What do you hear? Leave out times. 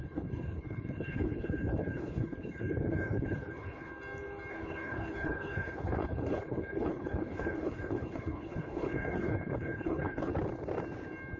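Approaching diesel locomotive's air horn.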